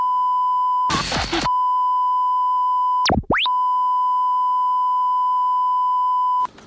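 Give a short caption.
Steady 1 kHz test tone of a TV colour-bar test card.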